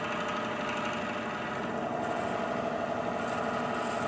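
Texturing tool pressed against wood spinning on a lathe, buzzing steadily as it indents a pattern into the surface rather than cutting. The buzz stops abruptly near the end.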